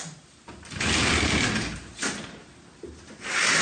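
Noises of someone moving about and handling things in a small room: a sharp knock or scrape at the start, a rough scraping stretch from about one to two seconds in, and another scrape near the end.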